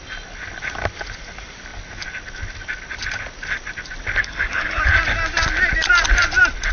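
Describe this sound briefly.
Wind buffeting a close-held action camera's microphone in low gusts.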